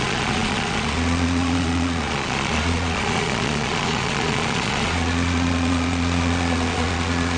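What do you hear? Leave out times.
Forklift engine running and revving up and down several times as the truck holds and positions a heavy track unit.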